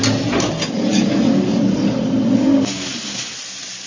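Oxy-acetylene cutting torch on thick steel: a low rumbling roar with a few sharp metal clicks at first, then about two and a half seconds in it changes abruptly to a steady high hiss as the cutting-oxygen jet burns through the steel.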